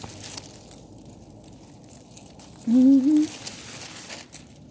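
Leaves of tomato plants rustling as a hand pushes in among them. About two and a half seconds in, a short hummed "mm" from the picker rises slightly in pitch.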